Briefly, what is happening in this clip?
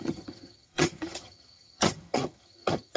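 Machete chopping into a green bamboo pole.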